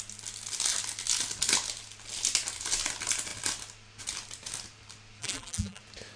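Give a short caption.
Foil trading-card pack being torn open and crinkled by hand.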